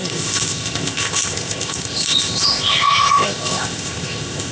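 Thin bamboo strips clicking against each other as they are woven into a basket base, with a few sharp clicks. A short bird call about two and a half seconds in, over low voices in the background.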